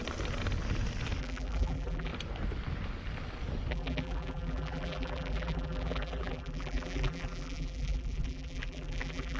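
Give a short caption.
Mountain bike rolling fast down a rocky, gravelly trail: tyres crunching over loose stones.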